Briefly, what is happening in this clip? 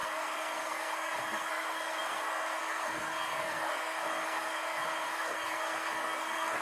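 Electric hand mixer running steadily at one speed, its beaters whisking runny cake batter.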